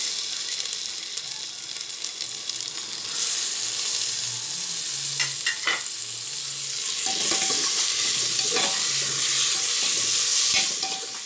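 Cut tomatoes frying with onions in hot oil and ghee in a pressure cooker pot, a steady sizzle that grows louder about a third of the way in. A spoon scrapes and taps against the pot a few times as it is stirred.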